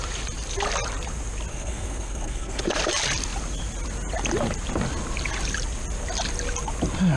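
A hooked smallmouth bass splashing at the water's surface beside the boat: a few brief splashes over quiet water, the sharpest about two and a half seconds in. A man's voice starts near the end.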